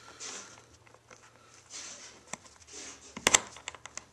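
Hands brushing over racing-seat upholstery while the fingers start a bolt into the seat's threaded hole by hand, giving soft rustling and small clicks, with a sharp double click about three and a half seconds in.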